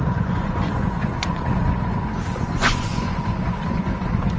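Steady low hum of a pontoon boat's outboard motor running on the lake, with a sharp tap just over halfway through.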